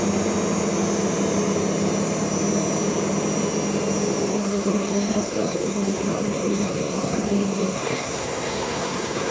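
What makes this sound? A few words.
washing machine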